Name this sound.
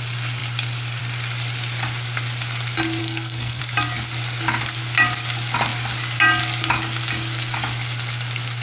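frying food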